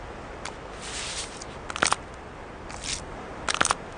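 Snow crunching and scraping as a Troodon digs with its snout for buried nuts: two short brushing hisses and a few sharp cracks, the loudest a quick cluster near the end.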